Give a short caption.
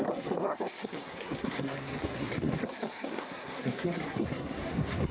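Mountain bike rolling over a dirt and gravel track: tyres on loose ground and the bike rattling in a dense run of small knocks, with wind buffeting the microphone.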